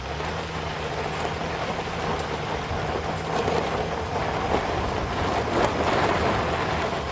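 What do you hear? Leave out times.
Omoda C5 SUV driving on a sandy forest dirt road: a steady rush of tyre and road noise over the engine's low hum.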